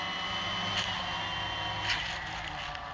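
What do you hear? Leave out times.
Blade 350QX quadcopter's electric motors and propellers whirring, the pitch wavering as the throttle shifts, with a few sharp knocks.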